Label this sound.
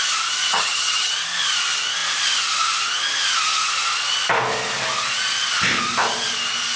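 electric scrubber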